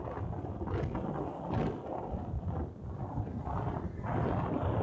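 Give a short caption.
Wind buffeting the microphone of a camera on a moving vehicle: a loud, continuous rumbling roar with irregular gusty surges.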